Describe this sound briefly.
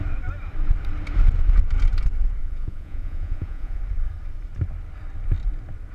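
Mountain bike descending a dirt trail, heard from a helmet-mounted camera: a steady low rumble of wind buffeting the microphone over tyre noise on dirt and loose stones, with scattered sharp clicks and knocks from the bike as it runs over bumps.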